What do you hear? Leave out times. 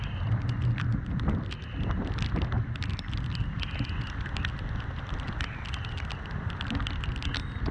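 Heavy wind buffeting a motorcycle vlogger's microphone: a deep, uneven rumble with frequent sharp crackles.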